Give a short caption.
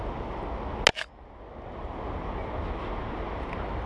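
Steady rush of fast river current running over rocks, with a low rumble of wind on the microphone.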